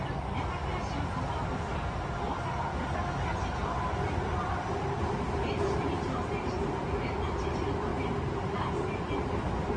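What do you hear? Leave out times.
Inside an Osaka Metro 66 series subway car running into a station: steady rumble of wheels and traction motors, with a muffled onboard announcement over it.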